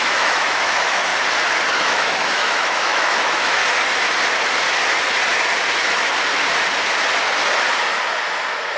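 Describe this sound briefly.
ICE high-speed train passing close at speed.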